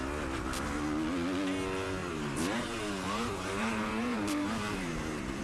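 A Kawasaki KX250F four-stroke motocross bike running hard, its pitch rising and falling again and again as the throttle is opened and closed through the track, with steady wind rush on the helmet-mounted camera and a few short knocks.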